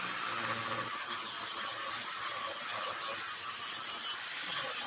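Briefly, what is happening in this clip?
Angle grinder with an abrasive disc sanding and shaping a wooden hammer handle: a steady grinding rasp with a thin high motor whine.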